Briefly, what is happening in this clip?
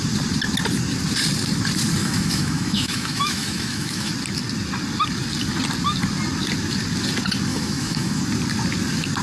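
Macaques calling: scattered short squeaks and clicks over a steady low rumble.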